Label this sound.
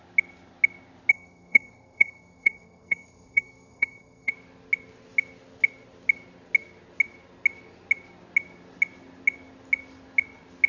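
metronome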